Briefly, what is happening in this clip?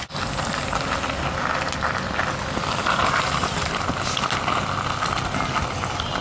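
Ration tin heating on a folding metal stove over a burning solid-fuel tablet: a steady hiss with scattered small clicks.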